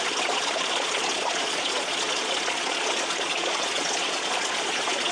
Dagneux, Ruisseau / Creek Chemin des Irandes.
Dagneux, France, 16 September 2006